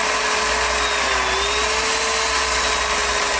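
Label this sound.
power saw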